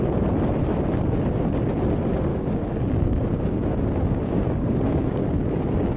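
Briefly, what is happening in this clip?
Wind buffeting the microphone of a camera mounted on a motorcycle at riding speed: a loud, steady rumble with no engine note.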